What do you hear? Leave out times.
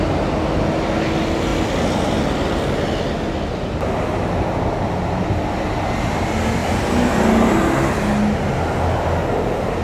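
Freeway traffic noise: cars passing now and then.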